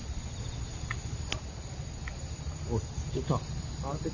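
One sharp click of a mallet putter striking a golf ball, about one and a half seconds in. A steady high insect trill runs underneath.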